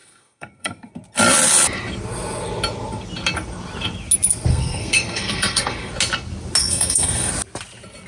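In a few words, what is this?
metal clinking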